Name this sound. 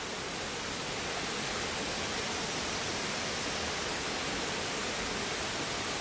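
rushing noise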